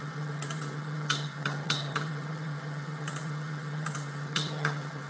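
Computer mouse clicking as circles are selected one by one, about a dozen short sharp clicks at uneven intervals, over a steady low hum.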